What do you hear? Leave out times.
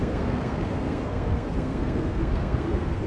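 Steady low rumble of a Boeing 737-800's CFM56 jet engines heard from a distance as the airliner rolls out after landing, mixed with wind on the microphone.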